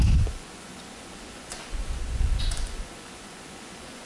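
A few faint computer mouse clicks over a low, dull rumble, made while folders are clicked open in a file dialog.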